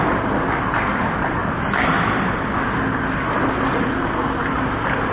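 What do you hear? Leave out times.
Ice hockey play: a steady hiss of skates scraping across the ice, with scattered sharp knocks of sticks and puck.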